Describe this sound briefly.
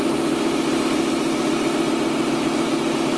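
Bosch Fontus 18V cordless pressure washer running on its maximum setting, the water jet hissing.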